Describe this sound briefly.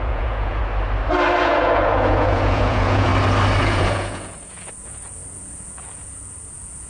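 Canadian National diesel locomotive sounding its multi-note air horn in four blasts, over the low rumble of the running engines.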